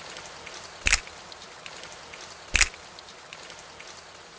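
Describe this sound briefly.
Wood campfire crackling: faint scattered pops and ticks.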